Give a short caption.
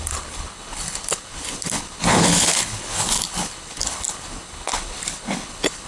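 Hands scooping, sifting and crumbling a heap of dry crushed soap chips, with a crisp rustling crunch.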